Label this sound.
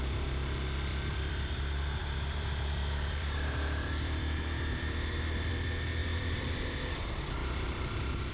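vehicle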